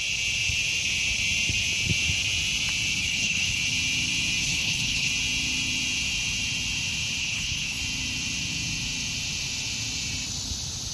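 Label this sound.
insects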